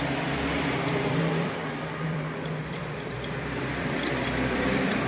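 The engine of another motor vehicle running close by, swelling, easing slightly and swelling again, with a few faint metal clicks.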